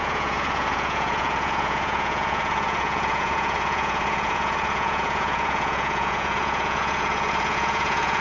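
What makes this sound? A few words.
truck engine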